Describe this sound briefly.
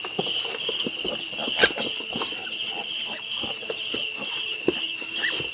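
Sow and newborn piglets grunting and shuffling, with scattered knocks and scuffs, over a steady, finely pulsing high chirping of insects.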